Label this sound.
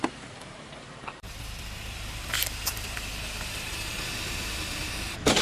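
watermelon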